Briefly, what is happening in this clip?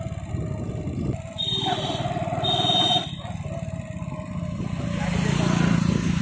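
Motorcycle engine running at a steady road speed, with road and wind noise.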